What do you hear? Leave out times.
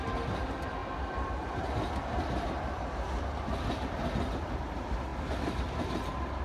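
Škoda double-deck electric multiple unit passing and pulling away: a whine of several steady tones that slide slightly lower, over the rumble of the wheels and clicks as they cross rail joints.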